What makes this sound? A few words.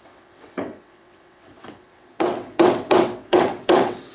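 hammering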